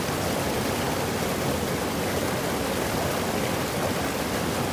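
Creek water spilling over a small concrete weir: a steady, unbroken rush of falling water.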